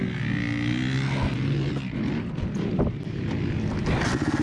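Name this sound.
dirt bike engine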